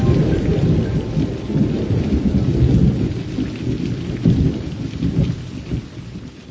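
Rain with rumbling thunder, fading away steadily and cutting off near the end.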